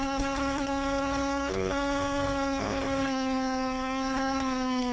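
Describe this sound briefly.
Electric brushless outrunner motor and propeller of an FPV flying wing running with a steady buzzing whine.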